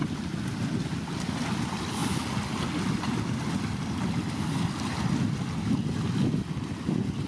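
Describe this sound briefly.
Steady wind buffeting the microphone as a low, fluttering rumble, with waves lapping on the water underneath.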